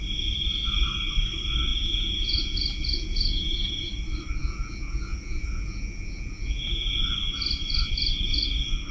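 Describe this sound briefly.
Crickets and other night insects calling in several overlapping voices.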